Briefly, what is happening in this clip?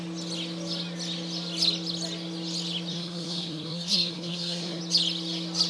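Small birds chirping again and again, short high chirps scattered throughout, over a steady low hum.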